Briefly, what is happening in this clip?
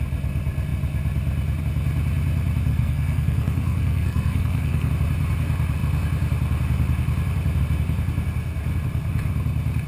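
Harley-Davidson Fat Boy's air-cooled V-twin engine running under way at low speed, with a steady pulsing low exhaust beat.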